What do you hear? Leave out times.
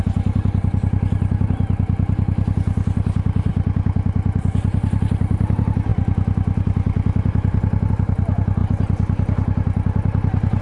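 Honda Shadow's V-twin motorcycle engine running steadily while riding.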